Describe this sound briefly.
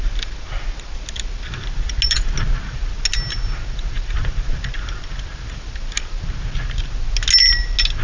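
Metal clinking of via ferrata lanyard carabiners against the hanging chains and steel rings: scattered sharp clinks throughout.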